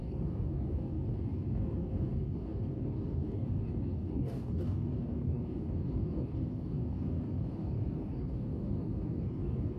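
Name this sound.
airplane cabin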